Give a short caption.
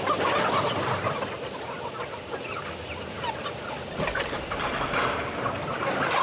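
A large flock of broiler chickens inside a chicken house, clucking and cheeping in a dense, continuous chatter of many overlapping short calls.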